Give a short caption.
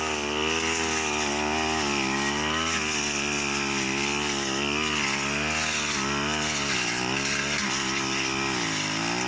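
Backpack two-stroke brush cutter running hard, its engine pitch swinging up and down again and again as it cuts through dense undergrowth.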